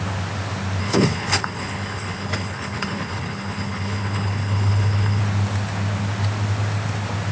Valici, Rjecina river, frozen river
Ice melting and cracking on frozen Rjecina river by natural way - triggered by Winter Sun at noon.